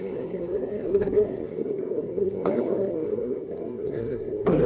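Padel rally: a few sharp knocks of the ball off paddles and the court's walls, the loudest about four and a half seconds in with a short ring after it, over a steady murmur of voices.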